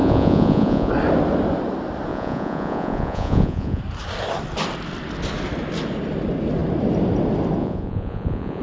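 Wind buffeting the microphone over surf breaking on a shingle beach, with a few short sharp clicks about three and a half to five and a half seconds in.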